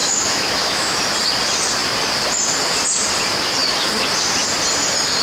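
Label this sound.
stream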